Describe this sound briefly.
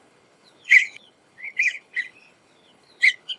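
American wigeon drake giving its whistled calls.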